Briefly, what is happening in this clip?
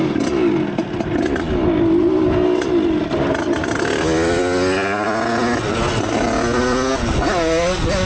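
Two-stroke Derbi Senda moped engine with a Stage6 88cc kit and Voca Cross expansion exhaust, ridden hard.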